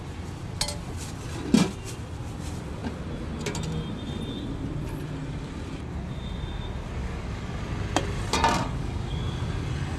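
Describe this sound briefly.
Steady road traffic rumble, with a few sharp metallic clinks from serving spoons and ladles knocking against steel cooking pots.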